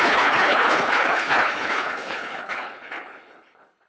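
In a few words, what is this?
applause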